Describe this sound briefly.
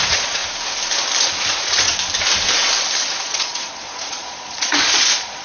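Thin plastic carrier bag rustling and crinkling as takeaway food is pulled out of it.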